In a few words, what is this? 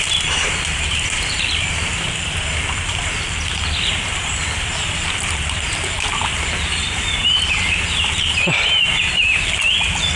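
bird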